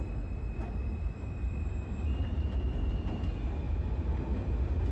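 New York City subway train on the elevated steel structure of the BMT Jamaica Line, rumbling as it approaches, growing louder. A high, steady metallic squeal rides over the rumble, with a second, higher squeal tone joining a little past halfway, along with faint clicks.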